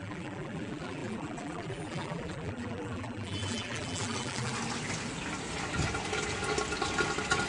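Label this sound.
water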